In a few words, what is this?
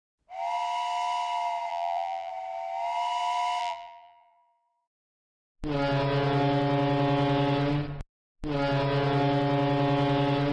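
steam whistle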